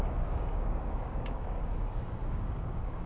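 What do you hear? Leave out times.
Steady low rumble and hiss of wind on the microphone of a camera moving along with a group of cyclists on a brick path.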